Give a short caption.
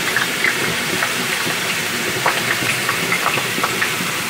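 Small knife cutting a spiral into a raw potato turned on a skewer: scattered, irregular small clicks and crunches over a steady faint hiss.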